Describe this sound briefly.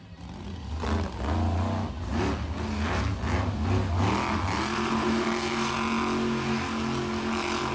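Monster truck engine revving hard.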